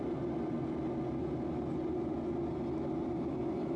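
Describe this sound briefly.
Steady cabin noise of a Boeing 737-800 in flight, heard from a window seat beside its CFM56-7B jet engine: an even, loud rushing noise with several steady humming tones over it.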